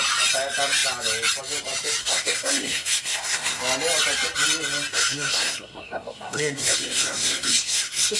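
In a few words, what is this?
file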